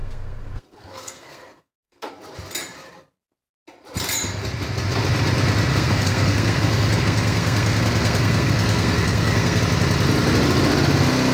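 Honda HS35 snowblower's small four-stroke engine starting for the first time after its carburetor was cleaned and reassembled. A few brief sounds with gaps come first, then the engine catches about three and a half seconds in and runs steadily.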